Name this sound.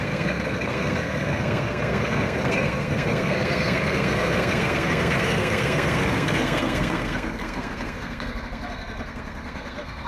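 reaper engine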